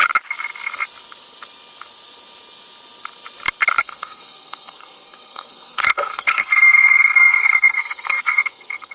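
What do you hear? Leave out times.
A cloth rubs over small metal parts of a watchmaker's lathe as the buffing compound is wiped off them. Scattered light clicks and knocks come from the parts being picked up and set down on the metal base plate.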